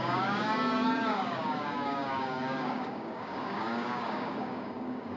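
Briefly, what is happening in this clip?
Tower crane's electric drive whining at a steady pitch as the crane slews, with a few brief dips.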